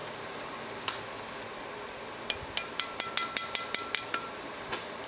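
Hammer lightly tapping a new seal into the hub of a John Deere 4400 combine's center drive pulley: one tap, then a quick run of about ten light taps, about five a second, with a metallic ring under them, and one more tap near the end.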